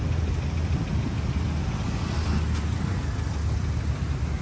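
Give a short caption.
Street traffic: motor vehicle engines running close by.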